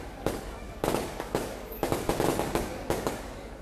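Firecrackers going off in irregular clusters of sharp cracks, with a dense run of rapid cracks about two seconds in.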